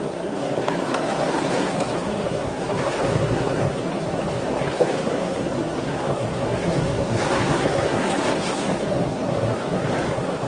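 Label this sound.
water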